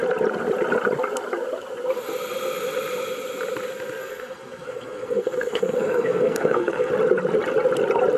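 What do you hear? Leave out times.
Scuba diver's open-circuit regulator breathing heard underwater.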